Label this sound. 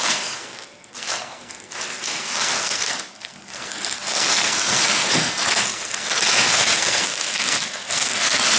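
plastic bag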